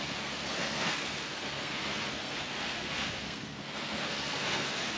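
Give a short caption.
Motor boat under way: rushing bow wake and spray along the hull, with wind buffeting the microphone and a steady low engine hum underneath.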